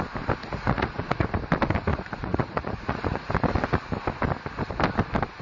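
Wind buffeting the microphone in rapid, uneven gusts over the running noise of a moving passenger train.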